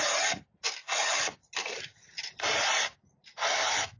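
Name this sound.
file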